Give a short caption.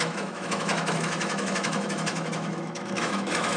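A wood lathe cutting with a gouge into a spinning wood blank.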